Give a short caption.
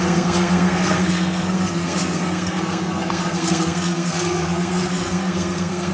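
Single-seater race cars' engines on the circuit, a steady loud drone that holds one pitch.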